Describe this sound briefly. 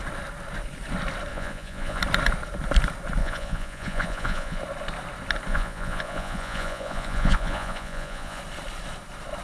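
Mountain bike riding over a wet, muddy, stony track: steady tyre noise on mud and gravel, with irregular knocks and rattles as it hits bumps.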